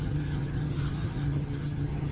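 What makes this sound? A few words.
machine hum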